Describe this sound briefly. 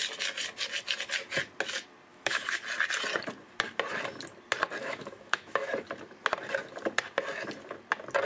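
Garden soil being scraped and worked over in irregular scraping and rubbing strokes.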